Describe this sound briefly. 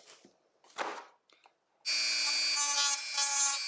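Rotary tool (WEN) with a plastic cut-off wheel cutting through a hard plastic armrest lid. The motor's whine rises and falls in pitch as the wheel bites into the plastic and frees up again.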